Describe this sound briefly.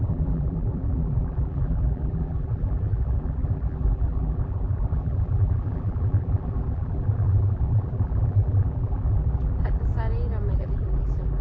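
Steady low rumble of road and engine noise inside a moving car's cabin.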